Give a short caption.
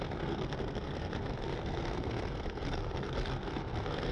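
Steady wind rush on the microphone of a bicycle-mounted camera at race speed, around 23 mph, with the bicycle's tyre noise on the road surface.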